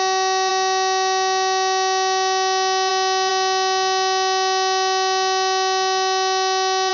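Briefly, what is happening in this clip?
Logic 4 keyswitch burglar alarm panel's entry-delay buzzer holding one steady tone while the entry delay counts down.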